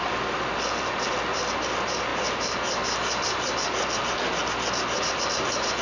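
Fountain pen nib scratching back and forth on the unglazed stoneware foot ring of an upturned coffee mug, a faint rapid run of short scratchy strokes, several a second, smoothing a scratchy nib. The strokes start about half a second in and stop shortly before the end.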